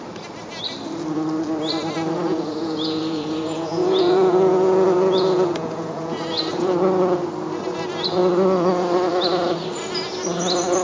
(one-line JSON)
{"title": "Llanrug, Gwynedd, UK - Bumble Bees", "date": "2016-06-14 09:40:00", "description": "Bumble Bees feeding on a yellow flowered shrub, recorded on a Sony M10 with inbuilt mics.", "latitude": "53.14", "longitude": "-4.17", "altitude": "147", "timezone": "Europe/London"}